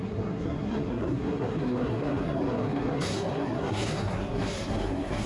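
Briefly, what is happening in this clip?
An EF81 electric locomotive passes at speed, hauling a towed 651 series express train. There is a steady rumble, and the wheels clack over the rail joints again and again as the cars go by.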